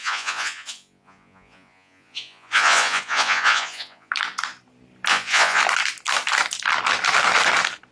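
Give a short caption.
Foil-lined plastic snack bag of corn chips crinkling in bursts as it is handled, cut open with scissors and pulled open, with short pauses between the bursts.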